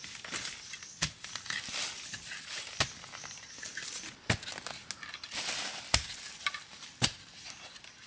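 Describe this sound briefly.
Footsteps in sandals crunching through dry leaf litter, the leaves crackling and rustling continuously, with a handful of sharp snaps or knocks scattered through.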